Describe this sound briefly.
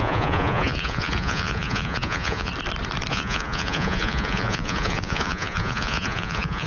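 Wind buffeting an action camera's microphone, with rain and water noise, as a boat runs through a rain squall, with many small ticks throughout.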